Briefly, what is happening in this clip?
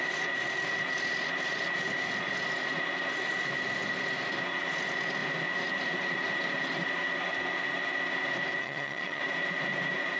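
A wood lathe spinning a chestnut vase runs with a steady whine while a tool cuts at its tailstock end.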